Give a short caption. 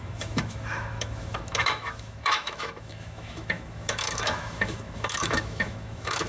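Irregular metallic clicks and clinks of a 19 mm wrench tightening a brass dipstick fitting into the oil pan bung, snugged down carefully by hand so the brass does not break.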